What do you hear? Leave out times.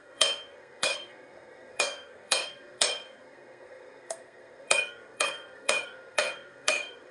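Hand hammer striking red-hot leaf-spring steel on the edge of an anvil, forging down the blade to form an integral bolster.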